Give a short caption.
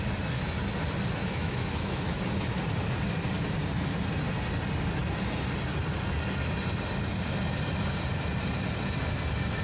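Freight train cars rolling steadily past on the rails: a continuous low rolling noise of steel wheels on track from a long mixed consist of hoppers, boxcars, tank cars and centerbeam flatcars.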